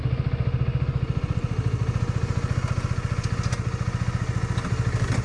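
Motorcycle engine idling with a fast, even throb.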